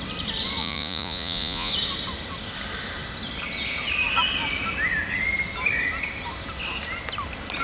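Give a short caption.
A chorus of frogs calling in bouts of rapid, high-pitched pulsed calls that swell and die away several times.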